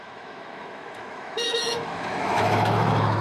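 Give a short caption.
1936 Ford pickup with a 350 small-block V8 crate engine driving past.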